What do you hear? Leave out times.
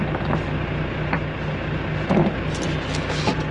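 Heavy diesel truck engine running at a steady drone.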